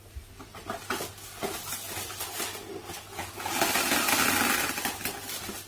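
Plastic cling film being pulled off its roll and stretched over a plastic mixing bowl: soft handling clicks and crinkles, then a louder rustling pull of the film lasting about a second and a half, some three seconds in.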